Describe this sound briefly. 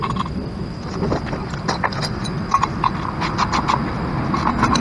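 Socket ratchet clicking in short quick runs as bolts are tightened at the hydraulic cylinder and pivot-arm mounts of a steel hitch-mount crane, with light metal clinks of the parts.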